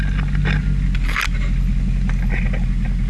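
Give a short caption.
Off-road 4x4 engines working on steep dirt slopes: first a steady low engine drone.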